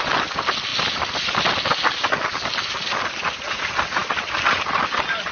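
Noise of a moving vehicle heard from inside: a steady rush of wind and road noise with fast, irregular crackling.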